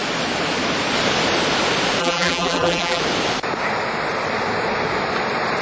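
Hurricane wind and surging storm-tide water making a steady rushing noise. About three seconds in, the noise changes abruptly and becomes duller.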